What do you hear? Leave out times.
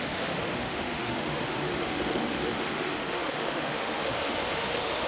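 Model freight train rolling past close by: a steady rushing hiss of the locomotive and many wagons' wheels running on the rails.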